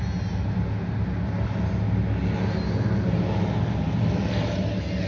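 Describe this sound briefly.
Engines of a high-performance powerboat running at speed as it passes across the water.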